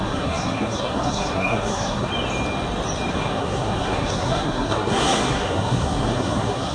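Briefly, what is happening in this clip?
Steady outdoor town ambience: a low hum of distant traffic under an even hiss, with a faint steady high-pitched tone.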